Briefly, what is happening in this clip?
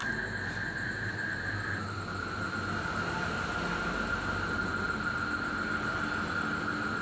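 Night chorus of frogs calling steadily, the chorus stopping and starting again several times. Motor vehicles pass at intervals underneath.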